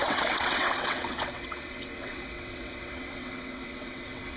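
A boy diving headfirst into a swimming pool: a loud splash lasting about a second and a half, then quieter sloshing and lapping of the disturbed water.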